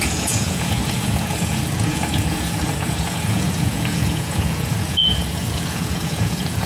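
Steaks frying in a stovetop grill pan with soy sauce, sizzling faintly and steadily. A brief high-pitched chirp about four and a half seconds in.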